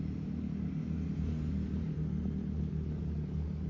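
A steady, loud, low engine rumble running evenly.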